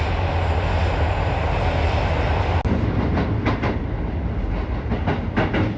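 Commuter train running: a steady low rumble of the moving car, then, after a cut about two and a half seconds in, wheels clacking over rail joints in two quick groups of clacks.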